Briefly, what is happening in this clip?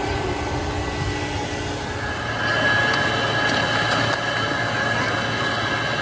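Vacuum cleaner running steadily: a loud, even whoosh with a whine.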